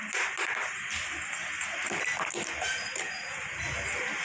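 Metal spoon stirring thick ground moong dal batter in a bowl, with scattered light clicks of the spoon against the bowl, most of them in the first second.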